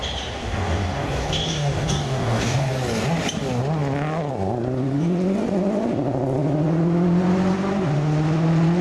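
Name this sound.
rally car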